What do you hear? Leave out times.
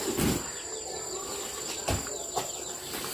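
Insects shrilling steadily in a high thin tone, with faint bird chirps and three sharp knocks or snaps.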